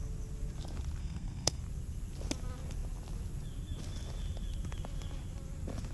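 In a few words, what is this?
insects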